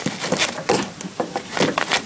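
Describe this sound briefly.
A flat-head screwdriver scraping and clicking against a plastic wiring connector while prying up its red locking tab: many small, irregular clicks and scratches.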